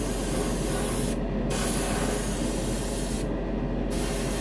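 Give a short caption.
Airbrush spraying yellow enamel, its hiss coming in short bursts as the trigger is pressed and released.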